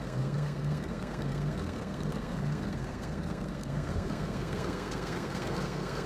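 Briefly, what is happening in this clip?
Vehicles driving through floodwater in heavy rain: engines running and tyres splashing against a steady hiss of rain.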